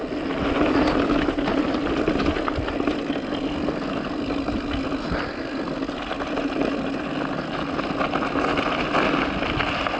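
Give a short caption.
Mountain bike rolling fast down a dirt trail: steady rolling and rattling ride noise with a constant low hum running under it.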